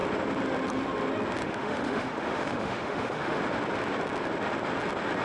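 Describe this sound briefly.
Steady tyre and road noise of a car cruising at highway speed.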